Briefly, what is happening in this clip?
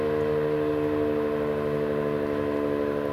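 Federal Signal Thunderbeam rotating outdoor warning siren sounding a steady tone at constant pitch during a siren test.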